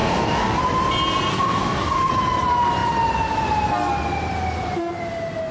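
A siren wailing: one tone rises slowly for about two and a half seconds, then falls slowly back down over a steady rushing noise, fading near the end.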